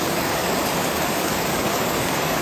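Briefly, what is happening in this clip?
Heavy rain falling steadily on banana plants and grass, an even, unbroken hiss.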